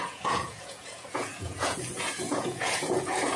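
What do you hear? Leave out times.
A silicone spatula stirring and scraping a wet tomato-onion masala around a pot, with irregular scrapes and knocks against the pot.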